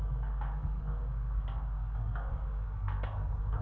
Kareela, NSW, Australia - Very tall light post at the edge of Kareela oval, near my house
What you can hear is the wires inside the pole banging around, as well as the sounds of the wind and a slight electric hum.
Two JRF contact microphones (c-series) into a Tascam DR-680.
Kirrawee NSW, Australia, 6 September 2014